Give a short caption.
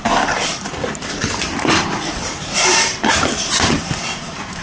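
Cardboard shipping box being opened with scissors: cutting at the tape, flaps pulled open and packing paper rustling, in a string of irregular short rasps, rips and knocks.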